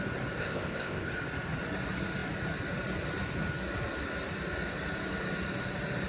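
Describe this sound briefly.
Outdoor city ambience.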